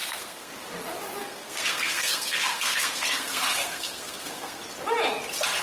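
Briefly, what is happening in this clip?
Water splashing and sloshing in a plastic basin as a baby monkey is washed by hand, in irregular bursts with a couple of brief lulls.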